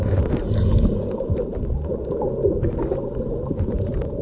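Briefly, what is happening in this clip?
Muffled underwater sound picked up by an action camera in a waterproof housing: a steady low gurgling and sloshing of water.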